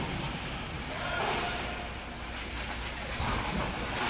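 Ice hockey game play in an arena: a steady background din with faint voices, broken by two sharp knocks of play, about one and a half seconds in and again near the end.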